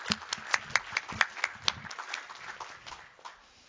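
Audience applauding, the clapping thinning out and fading away near the end.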